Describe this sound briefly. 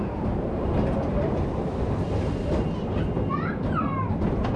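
Side-friction wooden roller coaster train rolling along its track: a steady low rumble with a run of clicks from the wheels.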